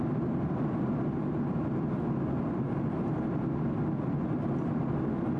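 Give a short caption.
Steady cabin noise of a Boeing 767-300 airliner in cruise, heard from a window seat: an even rush of engine and airflow noise with a low hum underneath, unchanging throughout.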